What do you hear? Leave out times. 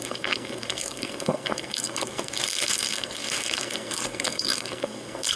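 Close-miked eating of a flaky, cream-filled tiramisu pie: crisp pastry layers crackle and crunch between the teeth, with denser runs of crunching at each new bite and softer chewing in between.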